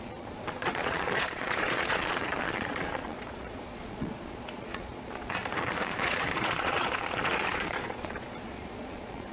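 Plastic bag of shredded cheese crinkling and rustling as a hand reaches in for cheese, in two bursts of about two and a half seconds each.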